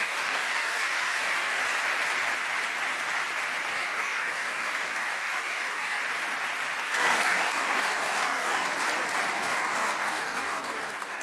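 Audience applauding, a large crowd clapping; the applause swells louder about seven seconds in, then dies away near the end.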